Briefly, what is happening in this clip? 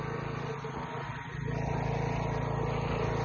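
Small engine of a stripped-down Ariens riding mower running hard as it is driven over rough ground, its level rising and falling.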